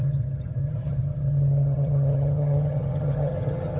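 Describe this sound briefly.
On-board sound of a side-by-side UTV driving along a dirt trail: its engine drones evenly, with small rises and falls in engine speed now and then.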